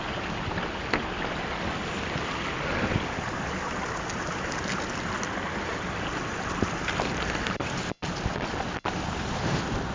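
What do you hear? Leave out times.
Steady wind noise on the microphone, mixed with the rustling of leafy branches as they are hooked and pulled with a long pole, and a few light cracks.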